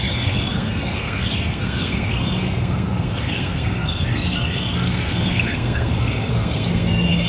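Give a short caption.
Small birds chirping again and again in many short calls, over a steady low hum.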